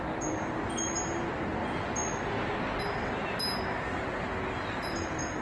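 Homemade wind chime tinkling: scattered light, high, bright strikes at irregular intervals, each ringing briefly, over a steady background hiss.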